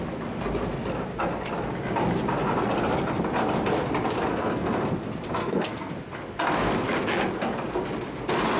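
Longboard wheels rolling on asphalt: a rough, steady rumble with small ticks, growing louder about two-thirds of the way in as the board comes close.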